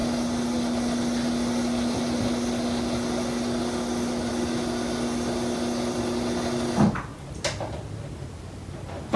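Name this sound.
water dispenser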